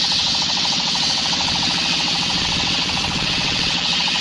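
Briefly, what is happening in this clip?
Belt-driven circular saw bench ripping a waru log lengthwise, its driving engine running steadily under load while the blade cuts through the wood.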